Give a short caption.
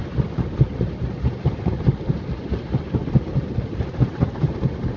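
Low engine-like rumble with a steady, fast pulsing beat that runs on without a break.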